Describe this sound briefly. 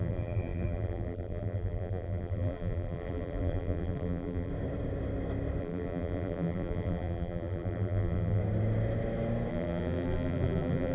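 A 1971 Ford Capri's 2.0-litre race engine, heard loud from inside the cabin, running hard at racing speed.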